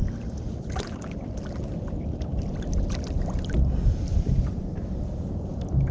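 Water lapping against a plastic sit-on-top kayak hull with a steady low rumble of wind on the microphone, broken by scattered small clicks and knocks. There is one louder knock right at the start.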